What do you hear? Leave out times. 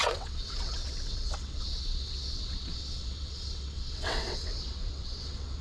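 Small water sounds trickling against a rocky bank, under a steady high hiss, with a few brief swishes.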